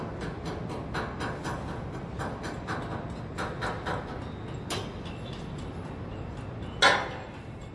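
Outdoor construction-site and city ambience: a steady low rumble with repeated light clicks and knocks, then one loud sharp bang about six and a half seconds in.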